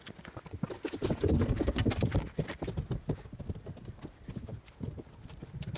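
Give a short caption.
Quick footsteps and knocks of someone moving over a wooden and plastic-barrel obstacle course.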